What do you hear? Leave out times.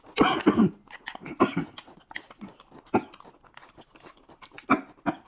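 Close-up eating sounds: noodles slurped, with chewing and lip smacking in irregular bursts.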